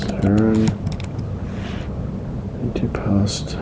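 A few quick keystrokes on a computer keyboard, typing letters into an online crossword grid, with a faint mumble under the breath.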